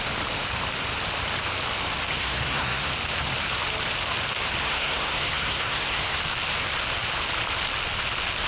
Rennes, Fontaine de la gare (gauche)
Fontaine de gauche au sol, jet vertical de la gare de Rennes (35 - France)
Rennes, France, 8 May 2011